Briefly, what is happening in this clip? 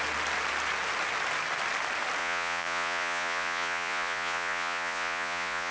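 Opera audience applauding, a dense steady clapping that takes over as the orchestra's final chord stops.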